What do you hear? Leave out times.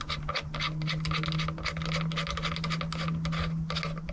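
Small metal tools and bearing parts clicking and clattering as they are handled.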